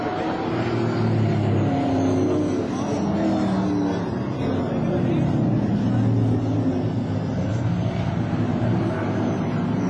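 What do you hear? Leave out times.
Several stock-car-style race cars' engines running hard as they pass at racing speed, the pitch repeatedly rising and falling as they accelerate, change gear and go by.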